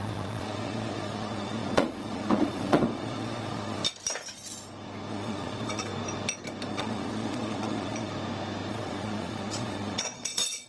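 Scattered metallic clinks and knocks of tools and a knurled steel bush being handled at a lathe's collet chuck, over a steady machine hum; a cluster of clinks comes about three and a half seconds in and another just before the end.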